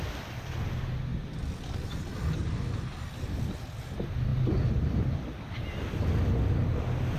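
Wind buffeting the microphone over rushing, splashing seawater and the low, steady drone of a sportfishing boat's engines, getting louder from about halfway through.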